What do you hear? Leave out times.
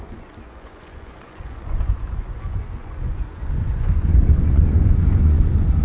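Wind buffeting the microphone.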